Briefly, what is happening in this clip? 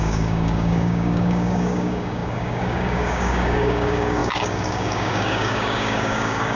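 A motor vehicle's engine running close by in street traffic: a steady low hum.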